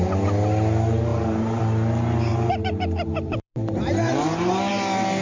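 Suzuki Jimny 4x4's engine revving under load on an off-road track, its pitch rising and falling. It drops out suddenly for a moment about three and a half seconds in, then comes back with the revs falling away.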